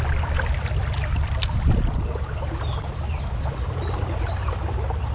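Shallow river water rippling and flowing over a riffle, over a steady low rumble, with one light knock about one and a half seconds in.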